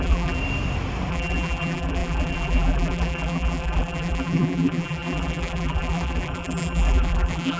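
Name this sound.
truck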